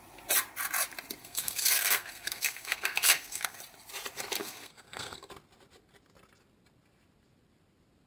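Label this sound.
packet wrapper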